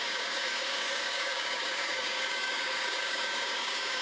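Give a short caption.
Bench metal lathe running at a steady speed, turning a bar supported in a ball-bearing steady rest: a constant mechanical whir of gears and bearings with several steady tones.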